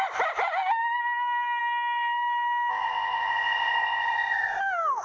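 Coyote calling: a quick burst of wavering yips, then one long howl held at a steady pitch for about four seconds that slides sharply down at the end.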